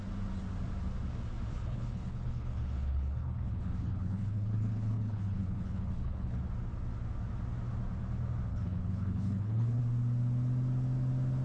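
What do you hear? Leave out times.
LS V8 engine of a GMC Squarebody pickup running on the road, firing on all eight cylinders with no misfire.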